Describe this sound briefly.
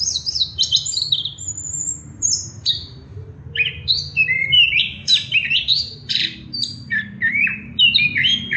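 Chestnut-capped thrush (anis kembang) singing in full voice: a long, unbroken run of rapid, varied high-pitched twittering phrases with hardly a pause.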